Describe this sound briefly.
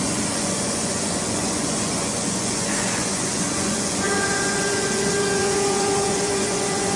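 CNC wood router's spindle running.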